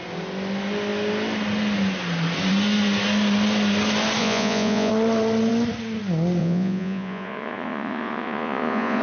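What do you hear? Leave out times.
Renault Clio 3 RS rally car's 2.0-litre four-cylinder engine driven hard through bends, its note rising under acceleration and dropping on lifts and downshifts, over and over. The loudness jumps between passes.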